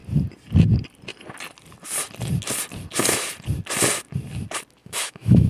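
Noodle slurping: a run of short, hissy slurps of Paldo bibimmyeon cold spicy noodles, the longest about midway, with a few lower mouth noises before and after. It is picked up close on a headset boom microphone.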